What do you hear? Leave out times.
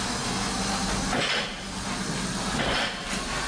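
A lifter doing single-leg half squats under a 170 kg barbell.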